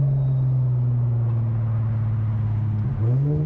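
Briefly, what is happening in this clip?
Tuned Infiniti G37 sedan's 3.7-litre V6 with a full single-exit aftermarket exhaust, heard from inside the cabin while driving: the engine note climbs in pitch under throttle, drops, and climbs again several times, with steadier held stretches between.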